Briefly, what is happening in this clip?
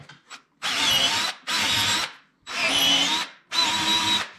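Cordless drill-driver driving screws, most likely fastening the metal drawer slides.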